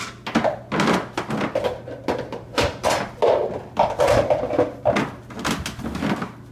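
Plastic food containers being set face down into a dishwasher's wire top rack: a run of light knocks and clatters, the loudest about three seconds in.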